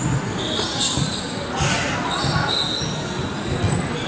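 Indoor basketball game in play: the ball bouncing on the court and sneakers squeaking on the floor, with voices in the background.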